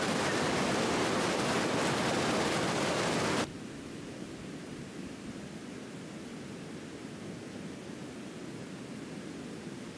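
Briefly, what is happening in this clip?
Fast mountain river rushing over rapids.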